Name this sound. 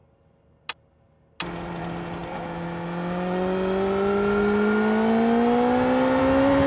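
motorcycle engine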